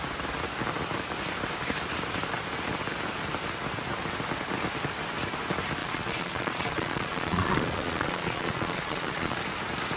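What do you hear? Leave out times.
Steady rain falling and pattering on the ground and surfaces.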